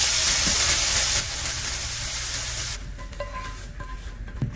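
Diced fresh shrimp sizzling in a hot frying pan as they are stirred. The sizzle stops suddenly about three seconds in, leaving a few faint taps.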